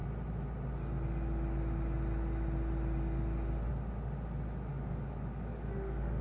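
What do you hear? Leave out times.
New Holland skid steer's diesel engine running steadily as the machine works.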